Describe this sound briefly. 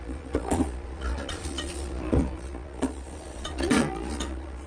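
Metal kitchenware being handled at a gas stove: irregular clinks and knocks of pots and utensils scattered through, over a low steady rumble.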